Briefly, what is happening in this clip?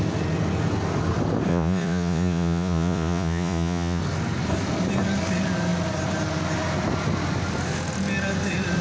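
Auto-rickshaw engine running steadily with road and wind noise, heard from inside the open passenger cabin while it drives along.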